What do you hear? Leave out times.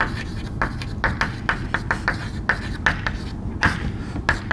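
Chalk writing on a blackboard.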